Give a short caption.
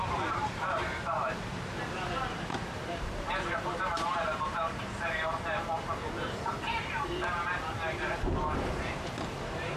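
People talking throughout.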